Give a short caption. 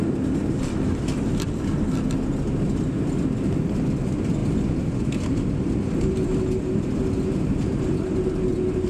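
Cabin noise of an Airbus A300-600 on its landing roll: a loud, steady rumble of the engines and the runway.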